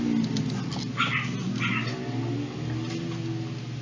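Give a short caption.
Metal parts clinking as a washer and the front variator pulley are fitted onto the crankshaft of a Vespa Sprint 125's CVT drive.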